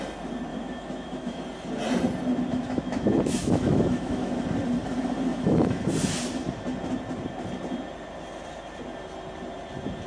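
Freightliner Class 66 diesel-electric locomotive, with its two-stroke V12 engine, passing slowly with a steady engine hum. The noise builds to its loudest around three and a half to five and a half seconds in, with brief hissy bursts about one and a half, three and a half and six seconds in, then eases off.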